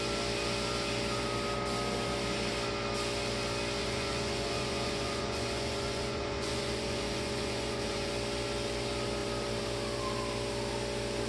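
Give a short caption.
Spray gun hissing as lacquer is sprayed.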